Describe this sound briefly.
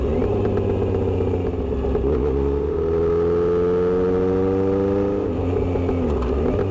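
Kawasaki Z900RS inline-four running through a Misty Kintaro short-pipe exhaust with L silencer, heard from the rider's seat while riding. It cruises steadily.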